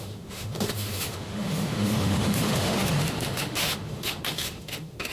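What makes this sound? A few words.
scraping tool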